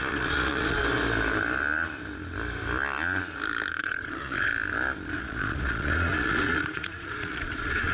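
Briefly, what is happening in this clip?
Off-road dirt bike engines revving hard and easing off again and again as the rider works along a rough trail. Other bikes rev close by, with a few sharp knocks and clatters.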